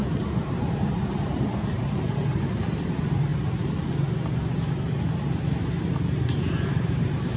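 A steady low mechanical hum, like a motor or engine running at a constant speed, with a thin steady high whine above it and a few faint clicks.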